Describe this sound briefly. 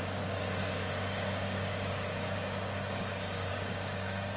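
New Holland T7-210 tractor's six-cylinder diesel running steadily while pulling a reversible plough through the soil.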